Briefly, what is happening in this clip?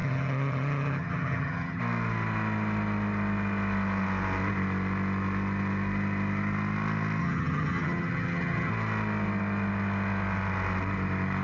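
Suzuki SV650's V-twin engine pulling hard at track speed. Its pitch climbs and falls with the throttle, with several quick sharp dips as it changes gear, over a steady rushing hiss.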